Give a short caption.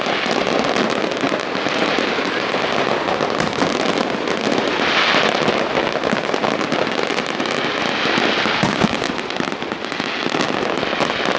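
Professional fireworks display firing continuously: aerial shells launching and bursting in rapid, overlapping bangs with no pause. A few reports stand out louder.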